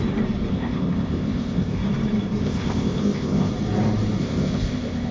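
Remodelado heritage tram running along the street, heard from on board: a steady rumble of wheels on rails with a steady low hum. It fades out near the end.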